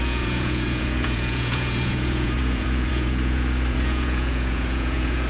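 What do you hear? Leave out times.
Kubota tractor's diesel engine running steadily under working load while pushing dirt, its pitch shifting slightly now and then, with a few metallic clanks.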